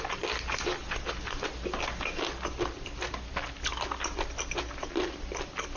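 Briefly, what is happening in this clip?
Close-miked eating of spicy stir-fried ox foot: chewing and biting with many irregular wet smacks and clicks of the mouth.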